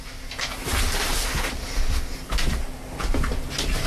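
Handling noise: a scattered series of soft thumps and knocks with rustling, about half a second to a second apart, over a faint steady hum.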